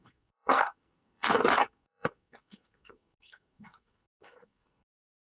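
Handling sounds of small craft items on a work table: a few short rustles and knocks, then one sharp click about two seconds in, followed by faint ticks.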